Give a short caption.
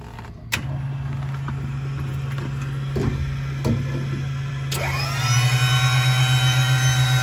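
Cockpit switch clicks.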